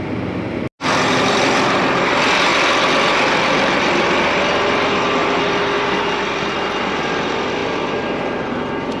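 Large farm tractor running steadily while the tine weeder is folded up. About half a second in, a sudden cut gives way to a louder, even rush of engine and machinery noise, heard from outside beside the implement, that eases slightly toward the end.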